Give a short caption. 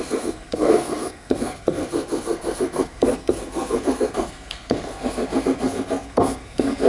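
Handwriting: a pen scratching across the writing surface in quick, short strokes with brief pauses between them, as a word and a half is written out.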